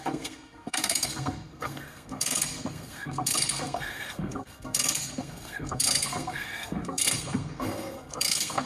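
Ratchet wrench clicking in short strokes, about one a second, turning a Ford GPW jeep's flathead four-cylinder engine over by hand. The engine has a valve stuck at the top, which makes it lock up halfway around.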